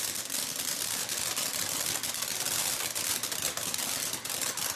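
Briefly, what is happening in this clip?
Ground fireworks fountain spraying sparks: a steady loud hiss full of dense, rapid crackling.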